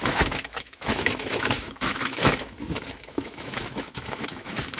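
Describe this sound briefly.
Clear plastic bags of small model-kit parts crinkling and rustling as they are handled and lifted out of a cardboard box, with irregular small clicks and taps as items are set down on the table.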